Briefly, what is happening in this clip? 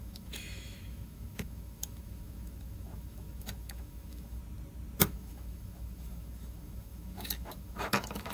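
Light, scattered clicks and taps of a small precision screwdriver working on the metal bracket inside an opened iPhone 6s.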